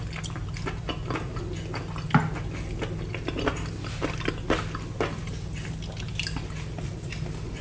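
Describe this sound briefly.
Close-miked eating sounds: chewing and biting lamb ribs and tzatziki, with many short wet mouth clicks and a few louder sharp clicks.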